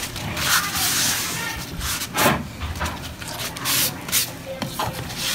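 Paper towel rubbing and dabbing a wet geoduck siphon dry on a wooden cutting board: faint, irregular rustles and soft wet squishes.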